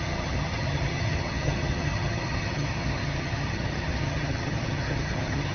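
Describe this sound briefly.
Loaded wagons of a coal freight train rolling past at speed: a steady rumble of steel wheels on rail.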